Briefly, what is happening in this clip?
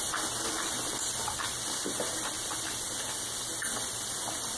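A person sipping and swallowing juice from a glass.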